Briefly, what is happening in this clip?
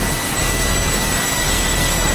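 Wind buffeting a camera microphone: a steady hiss with an uneven low rumble, over a faint steady high-pitched whine.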